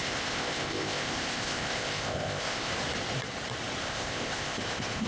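Steady hiss of heavy rain, with a couple of faint clicks about three seconds in; it cuts off suddenly just before the end.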